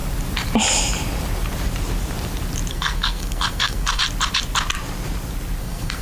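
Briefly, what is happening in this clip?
Hot glue gun being squeezed along a canvas: scattered small clicks and crackles over a steady low hum.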